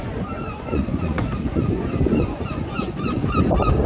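Waterfront crowd chatter with wind on the microphone, and gulls calling over it in many short repeated cries.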